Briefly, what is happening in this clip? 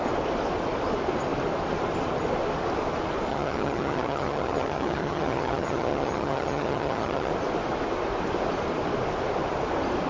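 Mountain stream rushing, a steady, even water noise with no letup.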